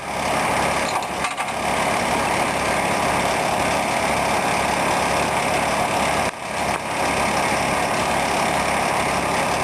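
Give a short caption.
Fire engine's motor running steadily.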